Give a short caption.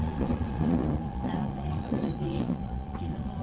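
Electric commuter train heard from inside its front car, running over the points with a low rumble and a few sharp wheel clacks, while a steady whine slowly drops in pitch as the train slows.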